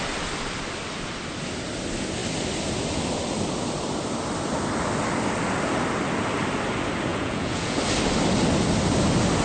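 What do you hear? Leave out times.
Ocean surf breaking on the beach.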